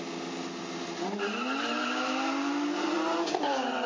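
Two BMW E30s launching side by side from a drag-race start, one with an M20 straight-six. The engines hold steady revs, then rise in pitch as the cars pull away about a second in, with tyres squealing. A gear change drops the pitch about three and a half seconds in, and it climbs again.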